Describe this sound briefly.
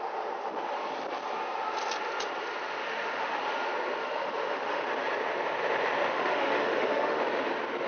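Twin CFM56-7B turbofan engines of a Boeing 737-800 running with a steady jet rush and a whine.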